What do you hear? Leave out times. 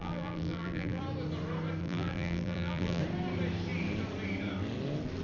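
Several stripped street-sedan race cars running hard at once, their engines overlapping, with the pitch rising and falling as they accelerate and lift through the corners.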